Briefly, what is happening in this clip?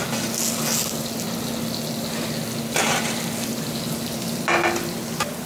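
Steady sizzling of diced apples cooking in butter and sugar in a skillet, over a steady low hum. A metal baking tray clanks and scrapes several times as it is handled.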